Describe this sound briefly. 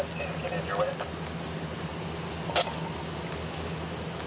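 Steady low drone of an idling engine running throughout, with a short spoken word early on.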